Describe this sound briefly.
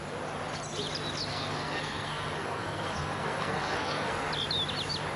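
Outdoor ambience with a steady low hum and many short, high bird chirps.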